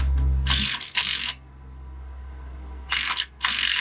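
A ratchet tool working the bolt of a 1997 Jeep Wrangler TJ's rear shock absorber, in two bursts of about a second each, one near the start and one near the end.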